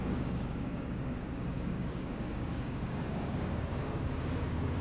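Steady low mechanical rumble with a faint, constant high-pitched whine.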